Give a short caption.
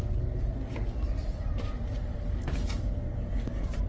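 Footsteps on cobblestone paving: short scuffs and clicks at an uneven pace.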